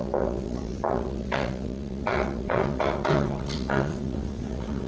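Wooden spoon stirring onions in melted butter in a skillet, knocking and scraping against the pan in about ten irregular taps, over a faint low hum.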